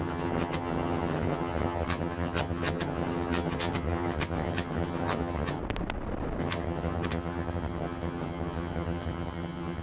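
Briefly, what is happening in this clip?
Harley-Davidson Low Rider S's Milwaukee-Eight 114 V-twin running at a steady cruising speed, heard under heavy wind buffeting on the microphone, with frequent crackling pops from the wind hitting the mic.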